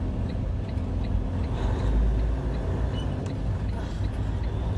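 Steady low rumble of a semi-truck's diesel engine and road noise heard inside the cab while driving, swelling a little about two seconds in, with a faint regular ticking.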